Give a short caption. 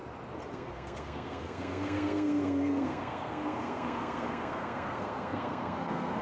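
Road traffic: cars driving past one after another, their tyre and engine noise swelling and fading several times.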